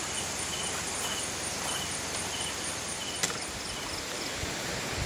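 Insects chirping in short repeated calls about twice a second, over a steady high-pitched insect drone. A sharp click comes a little past halfway, and there are low bumps near the end.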